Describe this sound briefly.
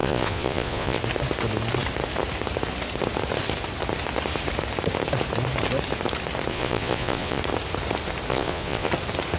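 Heavy rain falling steadily on a tarp shelter overhead, a dense scatter of individual drops ticking through the even hiss.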